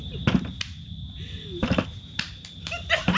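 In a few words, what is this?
cocoa pods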